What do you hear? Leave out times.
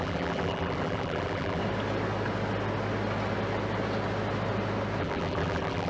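Heavy diesel engine of a Liebherr LTM 1750-9.1 mobile crane running steadily, a constant low drone.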